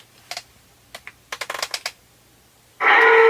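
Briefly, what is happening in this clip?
Zimo sound decoder in an Aristocraft SD-45 G-scale model locomotive playing a diesel engine sound through a speaker in a 3D-printed enclosure. A few faint clicks come first.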